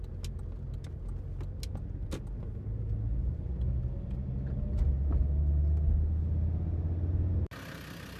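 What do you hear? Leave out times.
Land Rover Discovery Series 2 Td5 five-cylinder turbodiesel heard from inside the cab while towing a boat trailer, with a low engine drone that rises and falls with the throttle and the turbo whistle.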